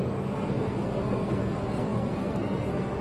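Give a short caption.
Steady hum and rushing noise of an E5-series Shinkansen train standing at the platform with its onboard equipment running, an even drone with a low hum under it.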